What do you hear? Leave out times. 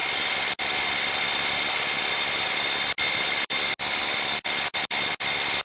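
Ryobi HP 3/8-inch cordless impact wrench running and hammering on a nut torqued to 190 ft-lb that it cannot break loose.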